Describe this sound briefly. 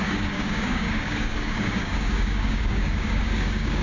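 Heavy rain falling on a car's roof and windshield, heard from inside the cabin, over the steady low rumble of the car's engine and tyres on the wet road.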